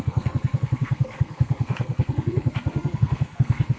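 Motorcycle engine idling, a steady, even putter of about ten beats a second.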